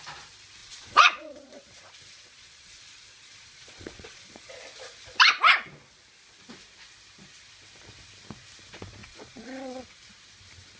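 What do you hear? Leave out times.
Toy terrier barking while play-fighting with a hand.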